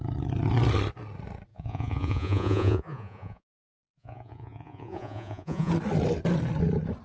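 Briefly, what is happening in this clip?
Jaguar roaring and growling in a long string of calls, short sharp roars between longer rumbling stretches, broken several times by sudden silent gaps.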